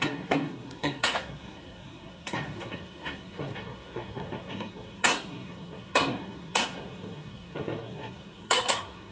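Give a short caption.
Irregular metallic clinks, clicks and knocks of clamps and tools being handled and tightened on a steel wood-bending jig, in quick clusters and single strokes.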